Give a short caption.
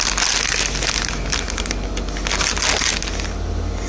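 Hands rustling and crinkling plastic wrapping and handling cardboard packaging, in irregular bursts with quiet gaps between, with a few sharp clicks among them.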